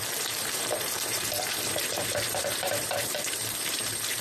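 Tomato sauce with sliced wurstel sizzling in a frying pan while a wooden spoon stirs it, with a run of short clicks through the middle.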